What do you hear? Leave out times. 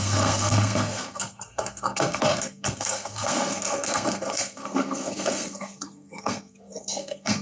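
Cardboard box and packaging being opened by hand: rustling and scraping.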